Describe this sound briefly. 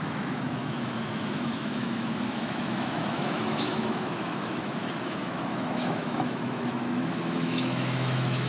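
Road traffic.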